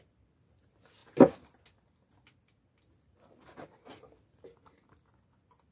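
Hands handling a rubber shoe sole and a shoe while fitting the sole onto the heel. There is one sharp knock a little under one and a half seconds in, then a few softer rustles and taps around three and a half to four and a half seconds in.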